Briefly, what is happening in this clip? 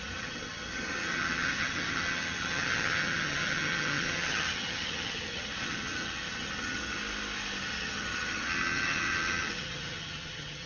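Sport quad (ATV) engine heard from on board as it is ridden over a snowy, icy track. The pitch rises and falls again and again as the throttle is opened and eased.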